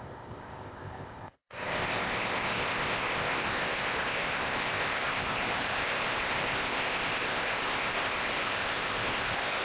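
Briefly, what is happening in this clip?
Muddy flash-flood torrent rushing: a loud, steady rush of water.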